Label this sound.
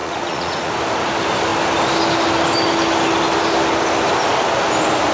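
outdoor ambience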